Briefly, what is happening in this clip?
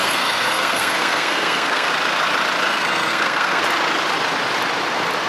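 Road traffic on a wet road.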